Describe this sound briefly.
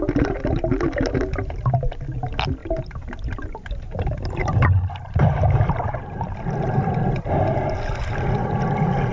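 Muffled underwater sound of river water heard through a submerged camera: a steady rushing and gurgling of the current.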